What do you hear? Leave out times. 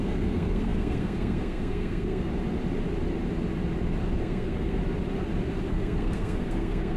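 Onboard running noise of a JR Hokkaido KiHa 183 series diesel railcar as it brakes, heard from the car's vestibule: a steady rumble with a low engine hum.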